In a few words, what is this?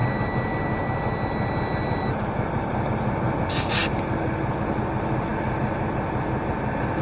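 truck engine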